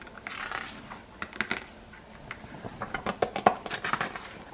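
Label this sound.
book pages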